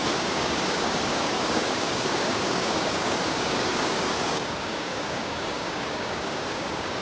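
Steady rush of a waterfall pouring into a pool. About halfway through it drops abruptly to a slightly quieter, duller rush of water.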